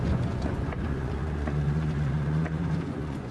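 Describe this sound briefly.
Heavy rain falling on a car's roof and windscreen, heard from inside the cabin as many small ticks over a steady hiss, with the car's engine humming low and steady underneath.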